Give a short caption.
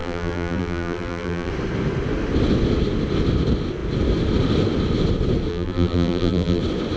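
Wind buffeting the microphone of a moving motorcycle in a steady, loud low rumble, with the bike's engine and road noise underneath.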